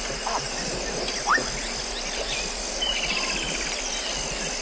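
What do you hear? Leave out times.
Dusk bush chorus of insects and frogs: a steady, pulsing high insect trill with many short clicking frog calls and a few brief falling high-pitched calls scattered through it.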